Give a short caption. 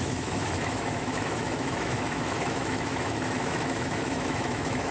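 Automatic car wash machine spraying water onto a Honda N-BOX, heard from inside the cabin.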